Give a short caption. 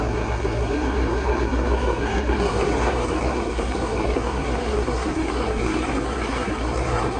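JCB Loadall telehandler's diesel engine running hard under load with a steady low throb, as it drags a stuck tractor trolley backwards.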